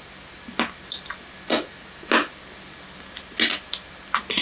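Sharp wet mouth clicks and lip smacks, about six of them spaced unevenly, from someone tasting and chewing phalsa berries dusted with black salt.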